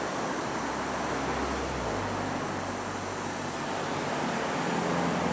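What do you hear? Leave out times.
Street traffic noise from vehicles on the road alongside.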